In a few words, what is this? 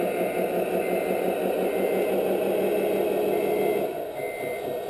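RC truck sound unit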